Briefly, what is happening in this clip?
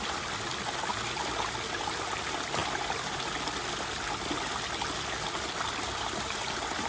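Shallow river water running steadily, with splashing and sloshing as a sluice box's mat and riffle tray are rinsed out into a gold pan. A few brief sharper sounds stand out over the water.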